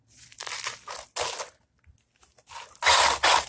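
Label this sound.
crunching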